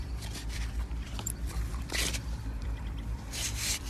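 Digging into a dry, packed earth bank: several short scrapes of a tool and crumbling soil, the loudest about two seconds in and near the end, over a low steady rumble.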